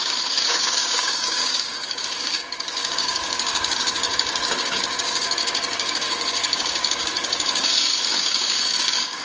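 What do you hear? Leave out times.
Nut-bolt assembly machine running: steel nuts rattling and clinking as they are shaken along its vibrating tray and chute, over a steady machine buzz. The clatter drops away briefly several times, between threaded rods being fed in.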